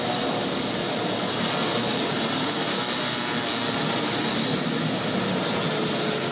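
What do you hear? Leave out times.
GAUI 500X quadcopter's electric motors and propellers buzzing in flight, the pitch wavering up and down as the motor speeds change while it manoeuvres.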